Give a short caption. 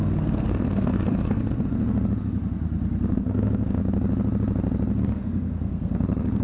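Triumph Scrambler 1200 XC's 1200 cc parallel-twin engine at low speed, rising and easing off with the throttle several times inside an underground car park.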